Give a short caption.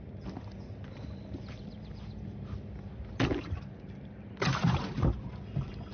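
A motor running steadily with a low hum.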